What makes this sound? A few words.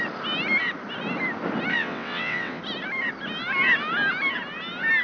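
arctic skua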